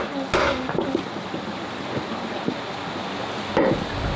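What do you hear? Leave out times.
Irregular clusters of sharp knocks and taps, like hand-tool work, over a steady background hiss.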